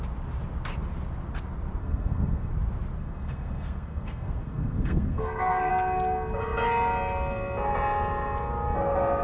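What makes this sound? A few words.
clock bells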